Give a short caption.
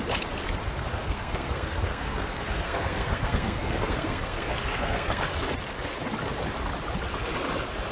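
Sea swell washing steadily against the rocks below, with a low rumble of wind on the microphone.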